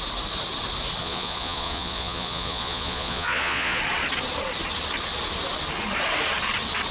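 Steady loud hiss, brightest in the upper treble, changing in texture about three and a half seconds in, with a few faint clicks near the end.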